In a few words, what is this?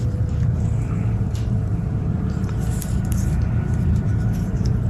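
rumble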